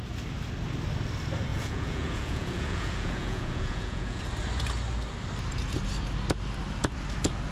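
Steady street traffic rumble, with a few sharp knocks in the second half, from a cleaver chopping meat on a board.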